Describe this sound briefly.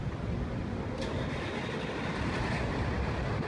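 Diesel engine of an FDNY fire engine running with an uneven low rumble.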